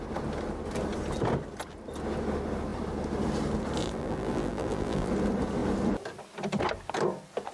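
Off-road vehicle's engine running steadily, heard from the cab, with a sharp thump about a second in; the engine sound cuts off suddenly about five and a half seconds in, followed by a few sharp clicks and knocks.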